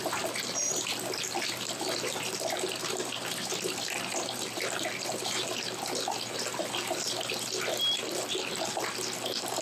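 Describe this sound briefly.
Scattered short, high chirps of small birds over a steady wash of trickling, splashing water.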